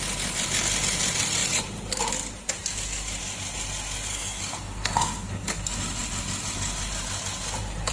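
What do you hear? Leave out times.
Juki LBH-781 industrial buttonhole sewing machine running with a steady electric hum and whir, with a few short clicks.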